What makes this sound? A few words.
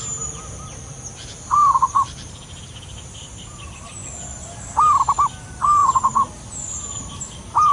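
zebra dove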